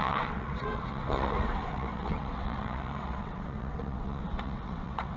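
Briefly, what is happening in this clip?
Road and engine noise inside a vehicle slowing to a stop, fading as it slows.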